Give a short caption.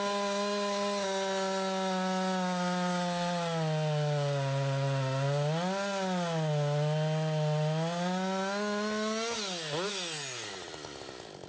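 Husqvarna 560 XP 60 cc two-stroke chainsaw cutting through a large beech trunk.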